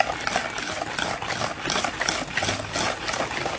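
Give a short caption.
Wire whisk beating eggs, sugar and oil in a plastic bowl: quick, steady clicking strokes against the bowl as the mixture is whisked until the sugar dissolves.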